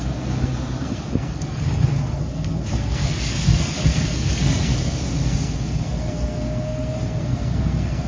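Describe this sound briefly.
Car engine and road noise heard from inside the cabin while driving: a steady low drone.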